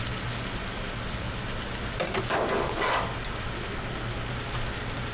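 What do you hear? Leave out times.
Food sizzling on a street-vendor's flat-top griddle.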